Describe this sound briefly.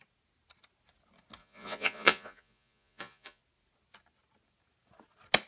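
Irregular plastic-and-metal clicks, snaps and brief rustling from a Blu-ray steelbook being handled: the metal case is opened and the discs are pried off the clear plastic tray's hubs.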